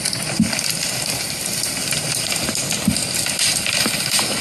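Crackling of a log fire from a fireplace video played through a phone's speaker: scattered sharp crackles and pops. Two soft thumps come about half a second in and about three seconds in.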